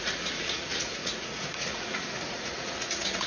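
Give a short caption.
HO scale model locomotive running along Bachmann E-Z Track, a steady whirring hum with many light, irregular clicks of its wheels over the track as it passes through the crossing.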